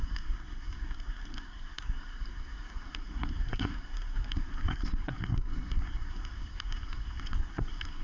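Floodwater sloshing and splashing irregularly as someone moves through a flooded street, with wind rumbling on the microphone. The splashes and knocks come thickest in the middle.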